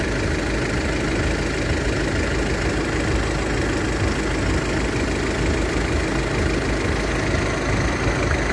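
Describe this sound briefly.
Steady low rumble of idling engines, even throughout with no rise or sudden sounds.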